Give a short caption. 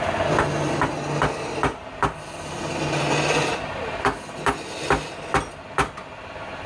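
Sharp hammer-like blows, in quick clusters of two to five, as a block of palm wood is knocked and fixed into the metal cup chuck of a homemade lathe. A steady hum runs underneath.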